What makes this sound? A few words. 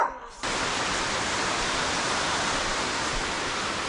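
dog, river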